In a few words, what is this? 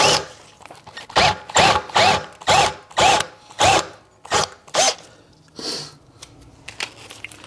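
drill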